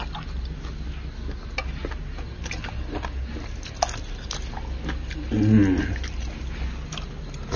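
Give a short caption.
A person chewing crisp raw mango slices coated in chili powder, close up: a scatter of small crunching clicks.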